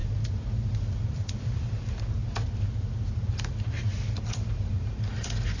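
Sparse faint clicks and taps, about one a second, as foam adhesive dimensionals are peeled off their backing sheet and pressed onto the back of a cardstock panel, over a low steady hum.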